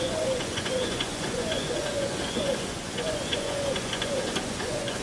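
Antique clockwork roasting jack running: faint, irregular ticking from its gear train, with many short chirps that often fall in pitch.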